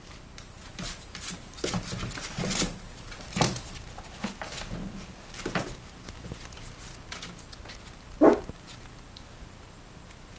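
Yorkshire terrier puppy about a month old moving about on a cloth towel: soft, irregular rustles and paw pats. One louder short sound comes about eight and a half seconds in.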